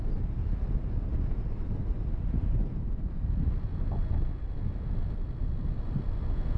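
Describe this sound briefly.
A car driving: steady road and engine noise, with wind rumbling on the microphone.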